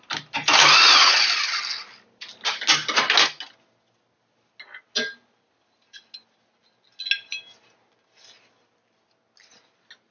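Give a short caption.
Metal clinks and knocks of fairlead mounting bolts, nuts and the hawse fairlead being worked loose and handled.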